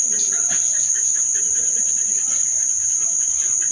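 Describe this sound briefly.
Steady, high-pitched insect drone, typical of crickets, with scattered fainter bird calls.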